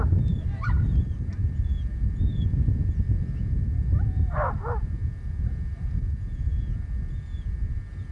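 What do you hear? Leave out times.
Deerhounds in a few short bursts of high yelps and barks, over a steady low rumble.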